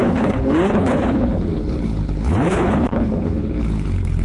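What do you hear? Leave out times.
Porsche 992 GT3's 4.0-litre flat-six revved through a Soul Performance Competition valved exhaust, about five throttle blips, each rising sharply in pitch and falling back to idle.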